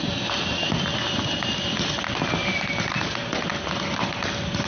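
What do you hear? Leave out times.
Black Cat 1.21 Gigawatts ground fountain burning, a steady hiss of spraying sparks broken by many irregular sharp crackling pops.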